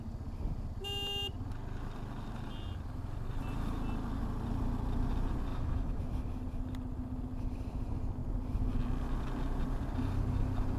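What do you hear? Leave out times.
Motorcycle engine idling steadily with a low drone, stopped in held-up traffic.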